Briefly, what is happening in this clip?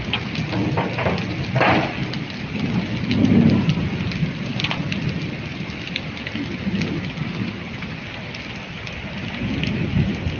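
Heavy rain mixed with hail falling on a concrete yard: a steady hiss with scattered sharp clicks.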